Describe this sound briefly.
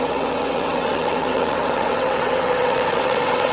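Distant road train's diesel engine running at low revs: a steady hum over a background hiss, slowly growing louder as the truck approaches.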